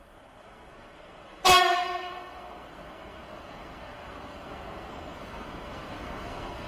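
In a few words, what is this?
locomotive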